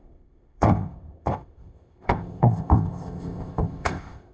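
A hand knocking and pressing a plastic emblem into a plastic car grille to seat it: two single sharp knocks, then a quicker run of knocks from about two seconds in.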